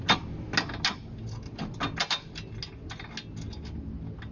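Irregular metallic clicks and taps as a bolt and nut are fitted by hand through the lower bracket of a car's front strut. The sound comes in short separate ticks over a low steady hum, with the sharpest click about a third of a second in.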